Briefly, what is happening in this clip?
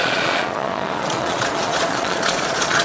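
Garlic cloves being rolled inside a tube-shaped garlic roller pressed under the palms against a wooden cutting board. The papery skins crackle in a quick run of small clicks as they are rubbed off.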